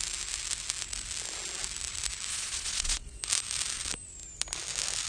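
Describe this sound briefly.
Rally car intercom feed hissing and crackling.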